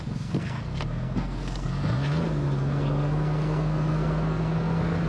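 Snowmobile engine running, revving up about two seconds in and then holding steady at a higher pitch.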